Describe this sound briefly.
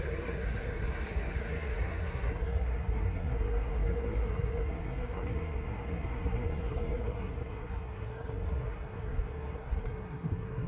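City-centre street traffic noise.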